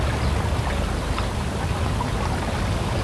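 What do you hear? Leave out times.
Water of a shallow stream running over stones, with faint scattered ticks and small splashes, over a low steady hum.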